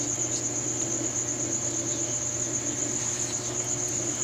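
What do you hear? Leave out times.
Crickets trilling steadily in a high, continuous chirp, over a low steady hum.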